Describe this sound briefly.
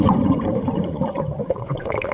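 Scuba diver breathing through a regulator underwater.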